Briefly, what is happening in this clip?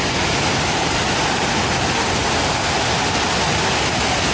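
Steady rushing of a river in flash flood, mixed with rain falling on wet pavement.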